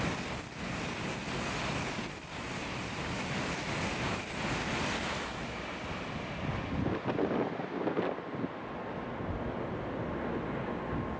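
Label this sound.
train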